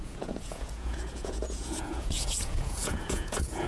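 Hands rubbing and pressing paper cutouts flat on a collage page: soft paper brushing at first, then a quick run of sharper paper scuffs and rustles in the second half.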